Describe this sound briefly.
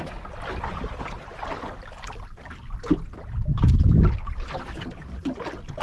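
Water slapping and splashing against a small outrigger boat's hull, with wind gusting on the microphone in low rumbling surges several times.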